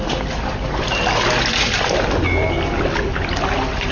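Batik cloth being rinsed by hand in a tub fed by a running hose: water trickling and splashing as the wet cloth is lifted and dunked, washing the water-glass fixative out of it. The splashing swells about one and a half seconds in.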